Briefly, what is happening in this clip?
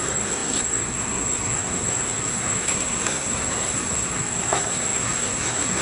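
Insects keep up a steady, high-pitched drone, with a few faint clicks from a knife filleting a large salmon.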